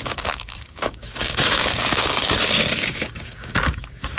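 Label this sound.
shrink wrap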